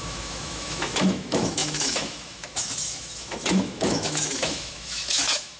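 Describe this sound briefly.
Steady machine hum in a metal shop.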